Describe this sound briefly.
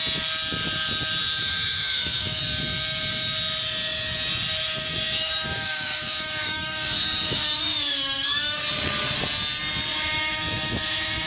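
The nitro glow engine and rotors of a TSA Infusion 600N Pro model helicopter in flight, a steady high-pitched engine whine with rotor noise.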